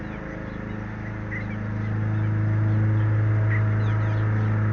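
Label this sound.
mechanical hum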